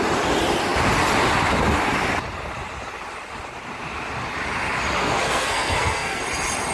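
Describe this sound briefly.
Electric commuter train running on the tracks, a steady rumble of wheels on rail.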